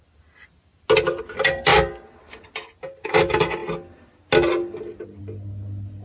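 Three bouts of sharp mechanical clicking and clattering with a brief metallic ring, the loudest about two seconds in. A low steady hum starts about five seconds in.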